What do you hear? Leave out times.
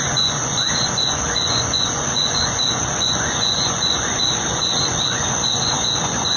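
Night-time chorus of crickets and other insects: a steady high-pitched drone with a quick, evenly pulsing chirp over it, and faint short falling calls beneath.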